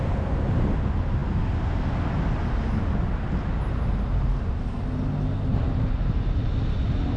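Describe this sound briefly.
Road noise from a car being driven: a steady rumble of engine and tyres that swells and eases several times.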